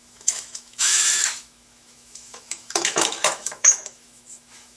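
A battery-powered surgical drill runs briefly, for about half a second, on a fixation pin in a femoral sizer set on a sawbones femur. About two seconds later comes a quick run of knocks and clicks from metal instruments being handled, the sharpest near the end.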